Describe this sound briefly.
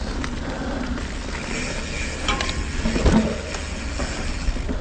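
Mountain bike ridden over a wet, sandy dirt trail: wind on the microphone, tyres rolling and the bike rattling over the ground.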